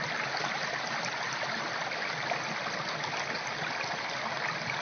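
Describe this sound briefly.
Rock spring water running steadily down a shallow stone channel, a continuous babble of small splashes.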